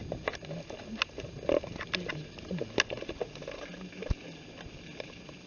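Footsteps of sneakers on a wet, rain-soaked street, with irregular taps, knocks and small splashes and the rubbing of the camera being handled.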